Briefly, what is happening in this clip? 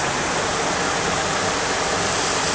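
Steady rushing of running water.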